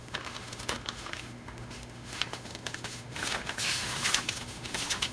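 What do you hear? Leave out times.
Paper pages and cardstock cards of a thick handmade altered-book junk journal rustling and crinkling as they are handled and turned by hand.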